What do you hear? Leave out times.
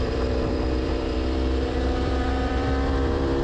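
Aprilia Tuono V4 1100 Factory's V4 engine pulling through the gears on a twisty road, its pitch climbing and falling several times as the rider rolls on and off the throttle and shifts, over a steady low wind rumble.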